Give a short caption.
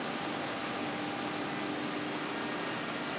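Stemas edge sanding line running: a steady, loud machinery noise with faint steady hums underneath.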